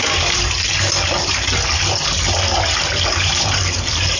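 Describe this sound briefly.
Dishes being scrubbed with a scrub pad in a stainless steel sink, with light clicks and knocks.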